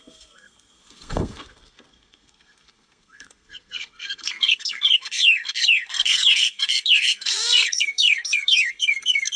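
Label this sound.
birds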